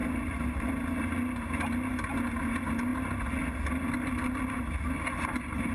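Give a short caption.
Prerunner race truck's engine running hard at racing speed over a dirt track, a steady loud drone whose pitch wavers slightly as the throttle varies, mixed with wind and rumble from the rough ground.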